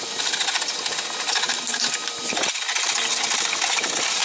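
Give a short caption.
A hammer knocking and prying the wooden slats off a shipping crate, making runs of quick, sharp knocks and wood clatter.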